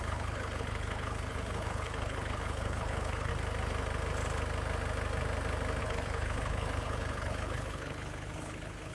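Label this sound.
bus engine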